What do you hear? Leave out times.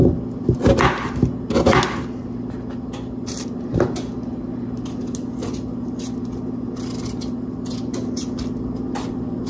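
A kitchen knife chops a peeled potato into chunks on a cutting board.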